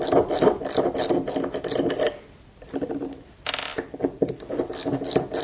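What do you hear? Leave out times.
Hex driver backing out the gas key screws on an AR-15 bolt carrier, a rapid run of small metal clicks.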